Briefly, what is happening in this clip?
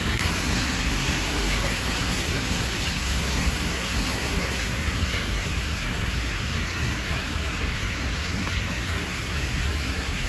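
Steady rain with wind buffeting the microphone: an even hiss over a deep rumble.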